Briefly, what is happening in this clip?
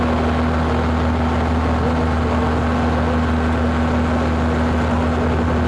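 Seagrave Squirt fire truck's engine running steadily, driving the hydraulics as the boom is worked from its joystick control, with a steady low hum and a constant higher tone over it.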